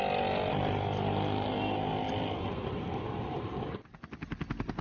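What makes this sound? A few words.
helicopter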